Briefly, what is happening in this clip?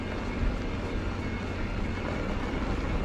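Bosch Performance Line CX mid-drive motor of an electric mountain bike whining steadily under load on a trail climb.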